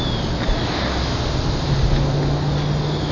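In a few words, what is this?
ambient noise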